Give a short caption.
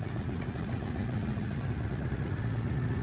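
Railroad speeders (track motorcars) running along the rails, their small engines humming steadily.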